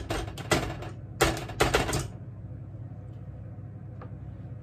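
Quick knocks and scrapes as butter is tapped and scraped out of a small plastic bowl into a saucepan of caramel sauce, a cluster of sharp clicks over about two seconds, then only a steady low hum.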